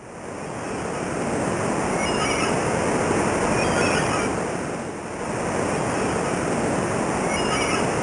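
Ocean surf: a steady rush of breaking waves that swells in over the first second, eases briefly about halfway through, then builds again.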